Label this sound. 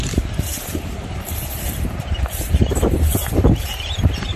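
wind, footsteps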